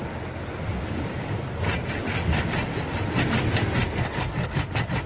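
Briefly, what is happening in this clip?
A hand blade sawing back and forth through a woody tree root, cutting the mustam stump free.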